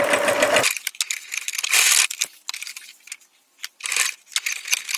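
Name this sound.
sewing machine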